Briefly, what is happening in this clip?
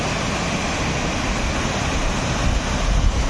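River water rushing steadily over a low concrete weir and down its stepped spillway, with a few brief gusts of wind buffeting the microphone.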